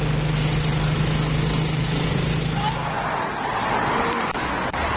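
A motor vehicle's engine running steadily, heard from inside its open passenger compartment, with a steady low hum. About three seconds in, the hum gives way to an even hissing noise.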